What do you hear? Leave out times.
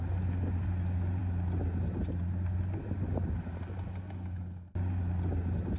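Heavy diesel engine of earthmoving machinery running steadily with a deep low hum.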